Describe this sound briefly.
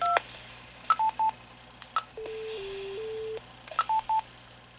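Vtech 5.8 GHz cordless phone handset tones.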